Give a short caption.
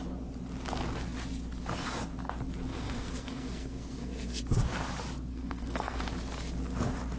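Hands squeezing, scooping and crumbling a pile of crushed purple chalk: soft crunching and powdery rustling in irregular handfuls.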